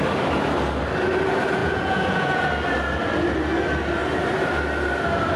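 Steady, loud din of a large, crowded hall: a low rumble with indistinct crowd murmur, no single sound standing out.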